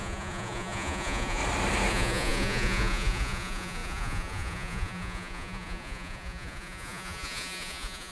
Jiangxia Rd., Su’ao Township - Traffic noise
Rainy Day, The sound from the vehicle, Cement plant across the road noise, Zoom H4n+ Soundman OKM II